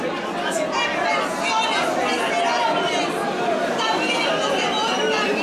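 Speech only: a performer speaking loudly into a stage microphone in a hall.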